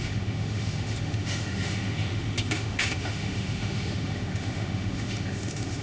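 Steady low drone of a river cruise ship under way. About three seconds in, a single sharp clink, with a couple of fainter ticks just before it.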